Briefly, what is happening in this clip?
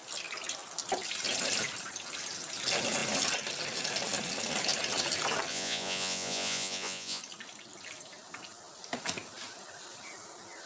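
Kitchen tap running into a stainless steel sink while fish are rinsed by hand in a plastic tub, water splashing and sloshing.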